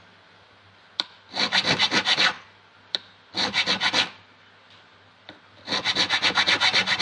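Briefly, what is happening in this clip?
Metal file crowning an acoustic guitar's metal fret, scraping quickly back and forth through a steel fret protector.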